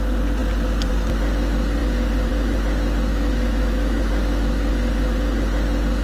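Steady electrical hum with a faint hiss, the even background noise of the recording; no other sound stands out.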